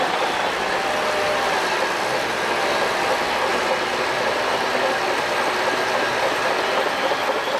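Shantui DH17 crawler bulldozer pushing sand: steady engine noise with the clatter of its steel tracks and a faint wavering squeal from the undercarriage.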